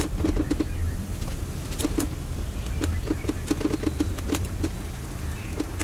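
Vegetables blanching in a small pot of boiling water on a gas burner: a steady low rumble with clusters of small pops and clicks as the utensil stirs them.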